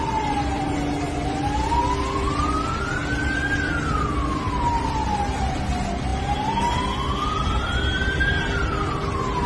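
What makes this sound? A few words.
siren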